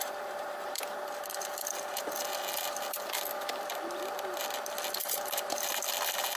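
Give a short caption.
Bundles of wire pigtails with plastic plug ends being handled and fished through the openings of a plastic electrical enclosure: irregular rustles, clicks and rattles, over a faint steady hum.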